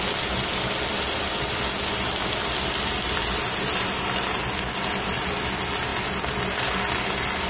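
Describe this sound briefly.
Steady sizzling hiss of two skin-on fish fillets frying on aluminium foil in a pan, with a few small clicks.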